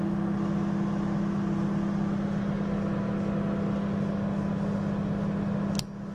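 1980 Sharp Carousel II microwave oven running on its cook cycle with its repaired magnetron: a steady mains hum with fan noise. About five and a half seconds in there is a sharp click, and the hum drops quieter, then slowly builds again.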